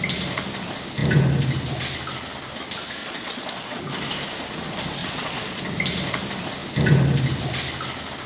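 Cave water dripping and trickling: a steady patter with scattered sharper drips.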